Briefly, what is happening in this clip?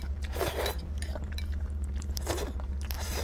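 Close-miked eating sounds: noodles in thick bean sauce chewed and slurped in a handful of short wet bursts, with small mouth clicks between them. A steady low electrical hum runs underneath.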